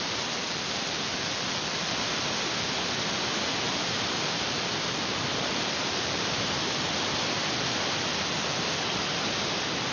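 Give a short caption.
Dry ice blasting gun firing a steady jet of compressed air and dry ice pellets through a long flat nozzle, a loud, even hiss as it blasts limescale off stainless steel.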